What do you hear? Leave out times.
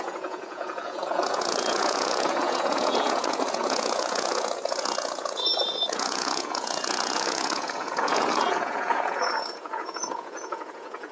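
Motorcycle riding slowly through dense city traffic: its engine and the surrounding traffic noise rising and falling.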